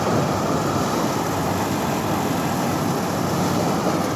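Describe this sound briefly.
CLAAS self-propelled maize harvester running under load as its header cuts standing dry maize stalks: a loud, steady mechanical din with a faint high whine that dips briefly now and then.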